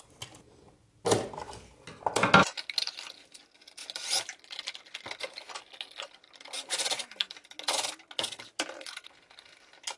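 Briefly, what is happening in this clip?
Intermittent small clicks, taps and rustles of hands handling and fitting a USB wall receptacle and its wires, with scattered sharper knocks of plastic and metal.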